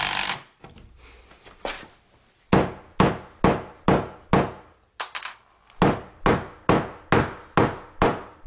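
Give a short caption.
A power drill drives a toe screw into the framing.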